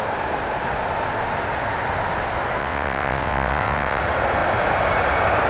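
Twin Rolls-Royce Trent 700 turbofan engines of an Airbus A330 at takeoff power: a steady jet roar that grows a little louder near the end.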